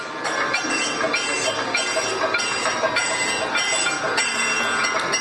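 Kathakali percussion accompaniment: metal hand cymbals and a gong struck in a steady beat, about two strokes a second, with a bright metallic ring between strokes.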